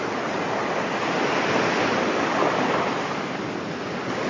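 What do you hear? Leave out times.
Sea surf breaking on a sandy beach.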